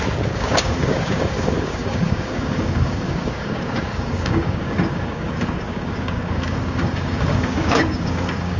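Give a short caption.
Hyundai hydraulic excavator's diesel engine running steadily under load as its bucket tears into a wood-framed house, with scattered cracks and crashes of splintering lumber.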